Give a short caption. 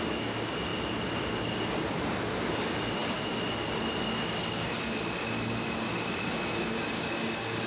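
New York City subway trains moving along the platform: a loud, steady rumble and rattle of the cars and wheels on the rails.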